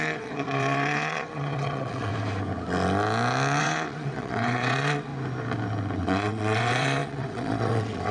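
UAZ off-roader's engine revving hard in repeated surges, rising and dropping roughly once a second, while the truck sits stuck and churning in deep mud.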